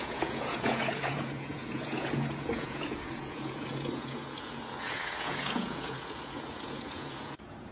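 Bath tap running into a foamy tub while a hand swishes and splashes through the water. A low steady hum sits under it, and the water sound drops off sharply near the end.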